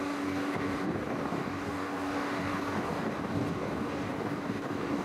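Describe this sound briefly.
Car driving along a road: steady engine hum and tyre and road noise, with no change in pace.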